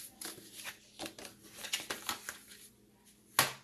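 Paper and cardboard packaging being handled: short, irregular rustles and light scrapes, with one louder, sharper sound about three and a half seconds in.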